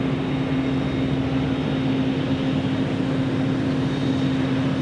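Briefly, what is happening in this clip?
Steady mechanical hum of running machinery: one constant drone over a haze of background noise.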